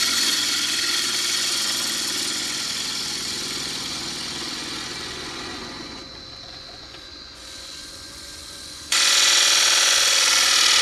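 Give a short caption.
Small benchtop wood lathe whining up to speed.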